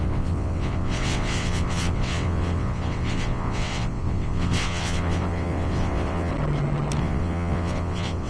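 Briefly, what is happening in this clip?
Loud, distorted vehicle noise: a low engine and road rumble overloading the recording.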